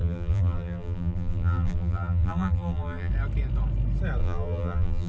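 Men's conversation inside a moving car, over the steady low rumble of the engine and road noise in the cabin.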